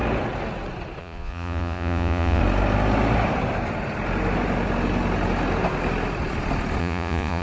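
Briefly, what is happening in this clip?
JCB backhoe loader's diesel engine working, its pitch and loudness shifting with load as the front bucket pushes and levels soil. A few sharp knocks come through.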